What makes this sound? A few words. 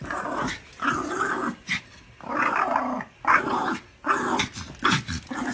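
dog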